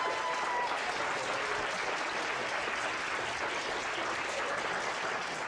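A class of students applauding: steady, dense clapping, with one voice holding a call over it for the first second.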